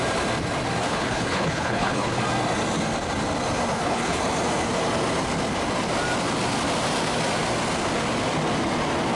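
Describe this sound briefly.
Doctor Yellow, the 923 series shinkansen inspection train, pulling out and running past close by. A steady rumble of the passing cars on the rails with a steady whine over it.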